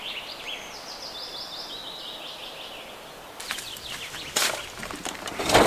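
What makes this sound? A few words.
handling, birds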